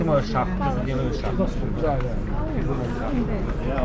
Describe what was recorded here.
sunday, antique market, slowly walking through indoor (loggia) and outdoor ambiences, voices - small talks, bargaining, cars, moped, steps